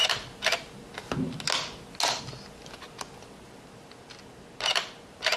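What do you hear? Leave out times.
Nikon D3100 DSLR shutter and mirror firing in quiet shutter mode.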